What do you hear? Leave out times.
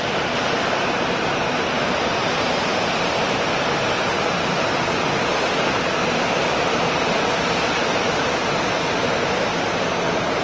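Steady, even roar of jet airliner engines blended with the hiss of rain, holding level throughout without a clear pass-by rise or fall.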